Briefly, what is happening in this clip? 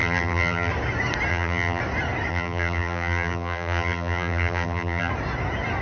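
A large flock of geese honking together at a distance, a continuous dense chorus of overlapping calls from birds just flushed and disturbed by a dog.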